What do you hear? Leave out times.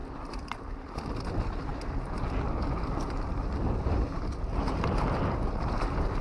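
Pivot Mach 6 full-suspension mountain bike descending a dirt trail at speed: a steady rumble of tyres over the dirt and the bike rattling, with frequent small knocks from bumps and wind on the microphone.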